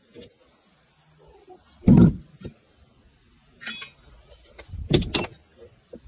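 Metal parts knocked and set down on a wooden workbench: one heavy knock about two seconds in, then metallic clinks and knocks around four and five seconds in.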